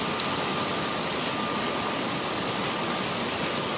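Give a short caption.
River rapids rushing steadily below a dam spillway, the river running high and fast.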